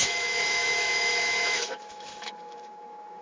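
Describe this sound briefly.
Metal-turning lathe running with a steady whine while the cutting tool bites into a gunmetal bar in about six short bursts of harsh cutting noise.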